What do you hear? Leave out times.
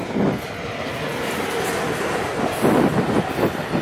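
SBB Cargo freight train (electric locomotive and covered freight wagons) rolling past.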